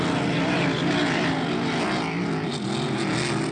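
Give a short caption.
Racing hydroplane engine running hard out on the lake, its pitch wavering up and down.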